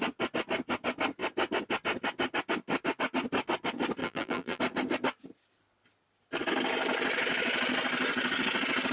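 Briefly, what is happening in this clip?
Small high-speed rotary tool (Dremel-type) cutting into the thin sheet-metal rim of a 5-litre beer keg to free its lid.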